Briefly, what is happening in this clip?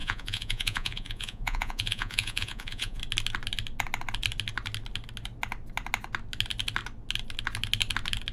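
Steady, fast typing on a SINGAKBD Unikorn mechanical keyboard: a dense, unbroken run of key clicks from lubed Creamsicle switches in a full aluminium plate under GMK keycaps.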